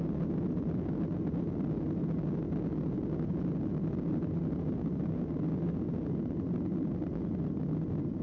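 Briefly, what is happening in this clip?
Boeing 737-800's CFM56-7B turbofan engines at takeoff power, a loud steady roar heard from inside the cabin, with the rumble of the takeoff roll on the runway.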